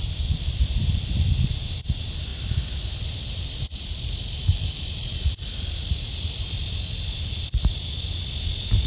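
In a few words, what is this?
cardinal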